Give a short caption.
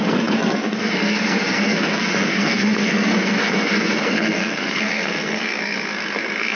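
Mountain bike riding along a dry dirt trail: a steady rush of tyre and wind noise with light clicks and rattles from the bike.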